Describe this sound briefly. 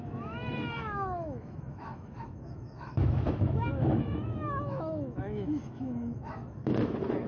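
Fireworks going off at a distance.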